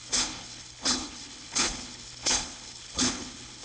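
Metronome click track ticking steadily at 85 beats per minute, a little under one and a half clicks a second, faintly leaking from headphones. It is the count-in before the drums come in.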